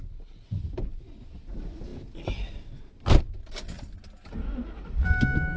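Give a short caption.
A Ford truck's door is slammed shut with one loud bang.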